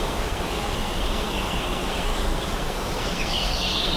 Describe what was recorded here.
Birds and wind in forestLom Uši Pro, MixPre II.